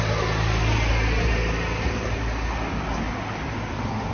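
A motor vehicle passing by in street traffic, growing loudest about a second in and then fading as its sound falls in pitch, over a steady low traffic rumble.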